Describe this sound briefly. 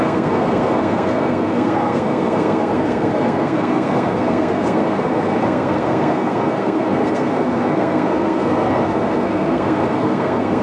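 Queensland Rail Electric Tilt Train heard from the driver's cab while running at speed: a steady running rumble under a constant hum of several held tones, with a few faint clicks.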